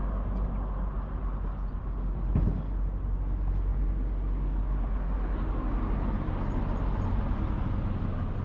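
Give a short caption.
Road traffic: cars driving past with engine and tyre noise over a steady low rumble.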